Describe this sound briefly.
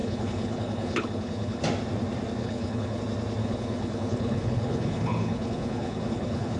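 A steady engine hum.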